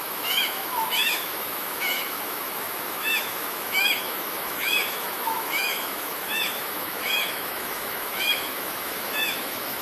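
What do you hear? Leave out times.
Forest birds calling.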